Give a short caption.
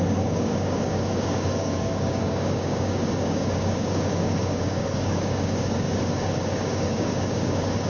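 Single-engine light aircraft's piston engine and propeller, heard from inside the cockpit, running with a steady drone during the approach to landing.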